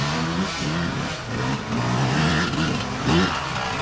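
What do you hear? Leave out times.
Dirt bikes racing past on a trail, engines revving up and falling back again and again through the gears. One after another comes and goes.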